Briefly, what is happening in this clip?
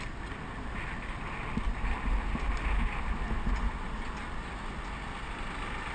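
Street traffic and rumbling ride noise from a moving bicycle, picked up by its action camera.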